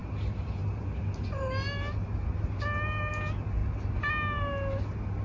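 Cat meowing three times, each call a clear pitched meow of half a second to under a second, the last one the longest and falling slightly in pitch at the end.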